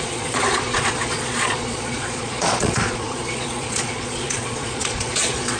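Eggs being cracked by hand into a plastic mixing bowl: a string of sharp shell cracks and taps at uneven intervals, the loudest about two and a half seconds in.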